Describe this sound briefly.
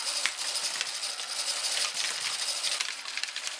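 LEGO Great Ball Contraption module running: small plastic LEGO balls and moving LEGO parts clicking and clattering without a break.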